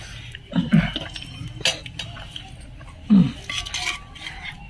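Steel spoon clinking and scraping in a steel bowl of chickpea curry, with one sharp clink about two seconds in. Two short voice sounds come about a second in and just past three seconds.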